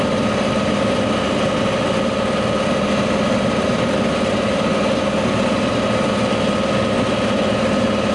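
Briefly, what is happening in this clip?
John Deere 6430 tractor running steadily under load, heard from inside the cab while it pulls a stalk-chopping implement through corn stubble.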